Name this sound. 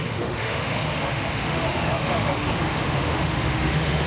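motorcycle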